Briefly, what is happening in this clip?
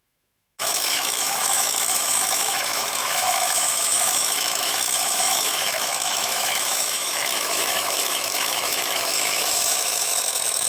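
Electric hand mixer running steadily, its beaters whipping cream and mascarpone in a stainless steel bowl for a cake topping.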